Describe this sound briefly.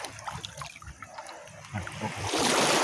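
Shallow seawater splashing and sloshing around a large stingray as it is handled.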